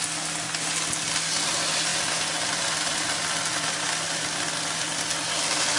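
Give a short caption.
Marinated mackerel fillets sizzling in a hot non-stick frying pan as they are laid in skin-side down one after another: a steady frying hiss.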